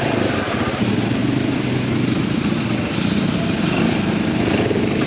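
ATV (quad bike) engine running steadily.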